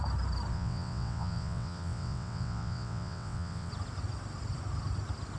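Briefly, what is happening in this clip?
Summer insects chirping in a steady, fast-pulsing high trill.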